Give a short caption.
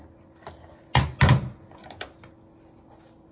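Household knocks and handling noises.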